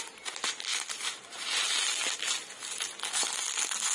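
Plastic bubble wrap crinkling and rustling in the hands as it is pulled open and a small cardboard box is slid out of it, in irregular bursts with scattered crackles.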